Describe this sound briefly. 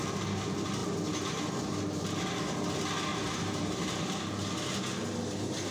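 A 20-litre commercial tilting wet grinder running: a steady motor hum under a continuous mechanical rumble and rattle.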